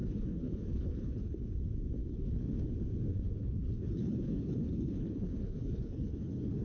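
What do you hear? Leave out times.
Loud, steady low rumble of breaking surf and wind buffeting the camera microphone, with little in the upper range.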